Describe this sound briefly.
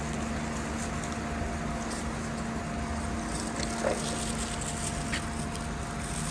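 City street traffic: vehicle engines running in a steady low hum.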